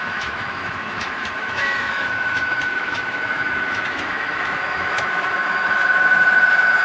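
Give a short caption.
Model railway train running past: a steady high whine from its motors.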